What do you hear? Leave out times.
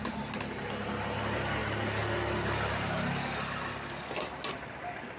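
Handling of a smartphone's cardboard retail box and its inner packaging: a scatter of sharp taps and clicks.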